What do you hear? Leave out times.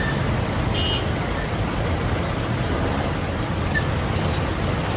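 Road traffic at a busy roundabout: a steady mix of vehicle engines and tyre noise.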